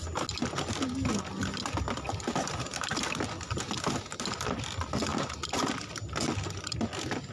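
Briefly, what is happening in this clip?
Footsteps in flip-flops on a bamboo-slat boardwalk, the slats giving off an irregular run of clicks and knocks with every step.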